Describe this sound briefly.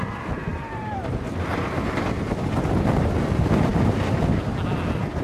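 Riding on board the Expedition GeForce roller coaster: wind blasting the microphone over the rumble of the moving train, with riders' long screams that trail off downward.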